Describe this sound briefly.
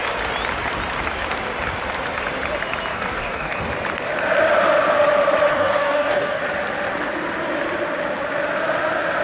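Large stadium crowd of football supporters singing a chant in long sustained phrases over clapping and general crowd noise.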